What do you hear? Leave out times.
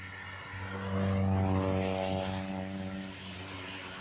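A car driving on a wet road, heard from inside, with steady road and tyre noise.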